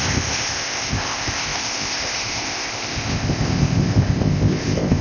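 Broken river ice and slush moving in a packed ice run, giving a steady hiss, with wind buffeting the microphone in low rumbles that grow stronger near the end.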